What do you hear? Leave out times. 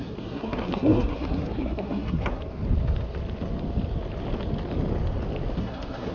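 Wind rushing over the microphone and tyre noise from an e-bike riding a rough gravel track, with a few louder knocks from bumps scattered through.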